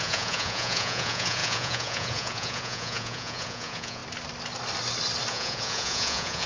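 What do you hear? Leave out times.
O gauge three-rail toy train running on the layout track. Its wheels rattle over the rails over a faint steady hum, and it grows steadily louder as it comes closer.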